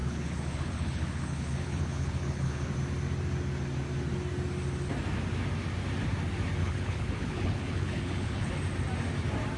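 Riverboat engine-room machinery running with a steady, loud drone. About halfway through the low hum drops and more hiss comes in.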